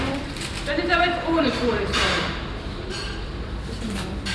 Südviertel, Essen, Deutschland - essen, huyssenallee, bakery
In einer Bäckerei. Der Klang der Stimmen von Verkäuferinnen und Käufern, Papiertüten und Geld.
Inside a bakery. The sound of the local voices of the shop assistants and the customer, paper bags and money.
Projekt - Stadtklang//: Hörorte - topographic field recordings and social ambiences
Essen, Germany, June 2014